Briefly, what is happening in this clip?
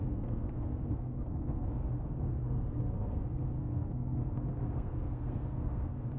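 Steady wind rumble on the microphone and a constant low hum while riding an e-bike, running evenly with no breaks.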